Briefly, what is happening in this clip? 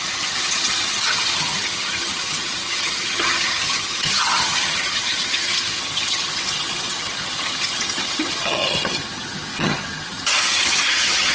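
Food sizzling as it fries in a pot, with a spoon clanking and scraping against the pot a few times.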